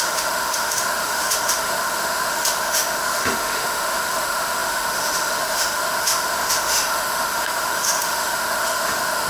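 A small kitchen knife peeling a potato by hand: faint, irregular little clicks and scrapes, a sharper tick about three and a half seconds in and again about seven and a half seconds in. A steady low hum lies underneath.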